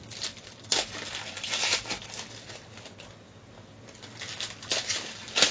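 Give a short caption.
Foil wrappers of 2014 Panini Elite Extra Edition baseball card packs being torn open and crinkled.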